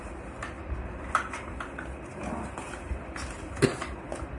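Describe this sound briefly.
Hard plastic parts of a Luvlap baby walker being handled and fitted together: scattered light clicks and knocks.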